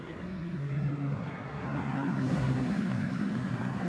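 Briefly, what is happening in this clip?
Busy road traffic going past close by: cars and motor scooters.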